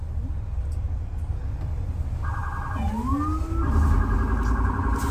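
Emergency vehicle siren starting a couple of seconds in, with a fast warbling tone and a rising wail, over a steady low rumble of city street traffic.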